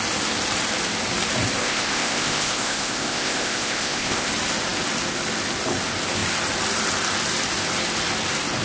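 Okra, tomatoes and peppers sizzling steadily in an open frying pan as a spatula stirs them, with a few faint scrapes against the pan.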